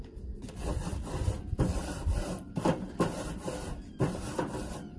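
Wire grill brush scraped back and forth across the hot cooking grate of a Weber Summit charcoal grill, cleaning it before the meat goes on. Repeated scraping strokes of about a second each begin about half a second in.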